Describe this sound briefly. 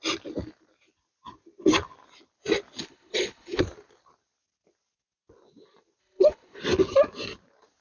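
Knife blade cutting through a cardboard Pringles tube: a long irregular series of short scraping and crunching strokes with brief pauses between them.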